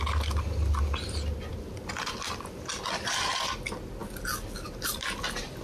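Chewing McDonald's french fries close to the microphone, with irregular short mouth clicks and crunches.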